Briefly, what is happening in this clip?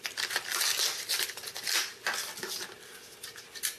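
A small cardboard product box being opened by hand.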